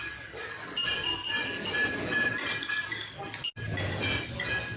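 Metal spoon clinking and scraping against a glass bowl of soup, with ringing clinks from about a second in and the sharpest one about three and a half seconds in.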